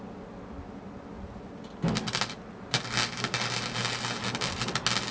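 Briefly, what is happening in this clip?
Wire-feed welder crackling as it lays welds on a steel truck frame.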